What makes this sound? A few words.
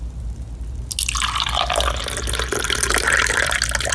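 liquid pouring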